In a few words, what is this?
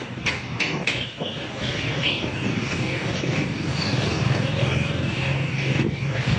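vehicle engine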